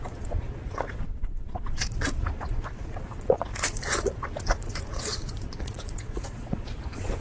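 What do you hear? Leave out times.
Close-miked biting and chewing of braised pork knuckle: a run of irregular mouth clicks and snaps.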